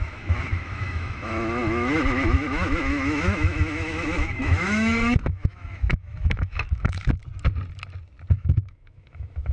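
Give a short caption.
Dirt bike engine revving on a motocross track, heard close up from a helmet camera, its pitch rising and falling with the throttle.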